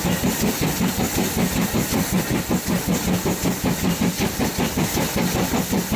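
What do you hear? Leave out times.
GWR 56xx class 0-6-2 tank engine's two-cylinder steam exhaust beating in a fast, even rhythm as it hauls the train under way, heard from a coach behind with a steady hiss.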